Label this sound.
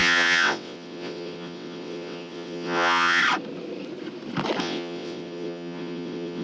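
fishing reel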